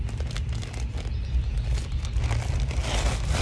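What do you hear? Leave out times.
Plastic shipping bags crinkling and rustling as they are handled.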